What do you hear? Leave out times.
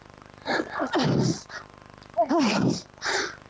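A person's heavy breaths and grunts of effort: a series of short, breathy gasps from a rider straining to free herself and her motorcycle from deep, sucking mud.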